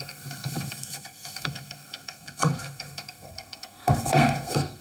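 Hinged brass bezel of a Breguet clock being pressed down onto its case by hand: faint rubbing, a small click nearly three seconds in, and a louder cluster of knocks just after four seconds as it seats.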